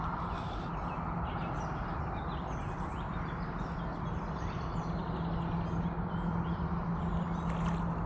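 A steady low hum under an even rushing hiss, with faint short bird chirps above. The hum cuts out briefly about eight seconds in.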